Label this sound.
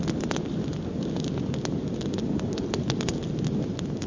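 fire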